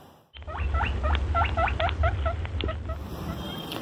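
A quick run of about fifteen short, high squeaks, each falling in pitch, about five a second, starting after a brief silence and stopping about three seconds in. A low steady hum runs underneath.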